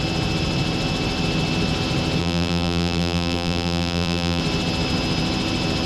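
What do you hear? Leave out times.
Robinson R66 turbine helicopter in steady forward flight, heard inside the cockpit: a constant drone of the rotor and Rolls-Royce RR300 turboshaft engine, with several steady high whines laid over it.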